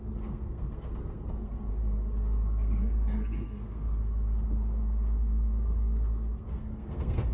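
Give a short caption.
Ride noise of a moving city bus or tram heard from on board.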